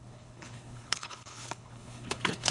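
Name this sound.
car door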